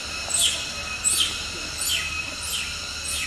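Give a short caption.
Cicadas calling in chorus: a steady, high, many-toned drone.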